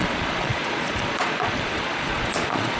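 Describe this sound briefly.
Plastic clicks of a CNC controller's membrane keypad buttons being pressed, singly and in quick runs.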